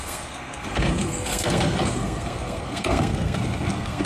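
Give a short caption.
Mack LR garbage truck with a McNeilus Atlantic front loader and Curotto-Can automated arm at work: diesel engine and hydraulics running, with repeated bangs and clanks as the can is dumped and lowered and a cart is set down.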